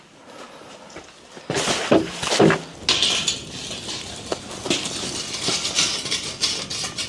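Kitchen handling sounds: two loud knocks about one and a half seconds in, about half a second apart, then lighter clattering and rustling.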